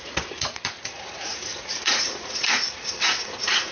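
A few light clicks from a small spice jar, then four short gritty rasps about half a second apart: a hand-held pepper mill being twisted over a pot.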